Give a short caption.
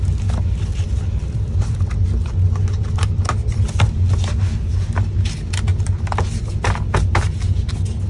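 Loose-leaf notebook pages being fitted onto metal binder rings: scattered light clicks and paper handling over a steady low hum.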